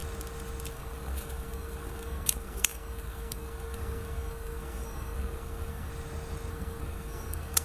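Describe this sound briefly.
Scattered light clicks and ticks of steel tweezers against the metal SIM-card holder cover and plastic frame of a Nokia 5630 XpressMusic as the cover is worked into place, over a steady background hum.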